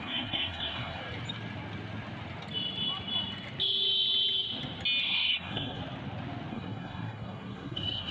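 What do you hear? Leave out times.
Street traffic: motorcycle and auto-rickshaw engines running past, with short vehicle horn toots throughout.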